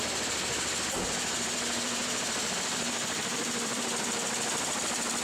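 1988 Ford Bronco II's 2.9-litre V6 running rough and misfiring, with a steady, fast knocking, huffing and slapping. The cause is a ruptured fuel pressure regulator diaphragm that lets fuel be sucked into the intake through the vacuum hose, flooding one bank; the owner thinks it is probably pre-detonating.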